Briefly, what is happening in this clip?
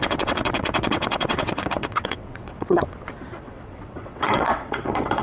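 Air ratchet running in two bursts of rapid, even rattling as it spins the front axle out of a Buell XB.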